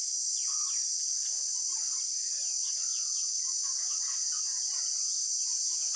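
A steady, high-pitched drone of insects, with birds chirping over it.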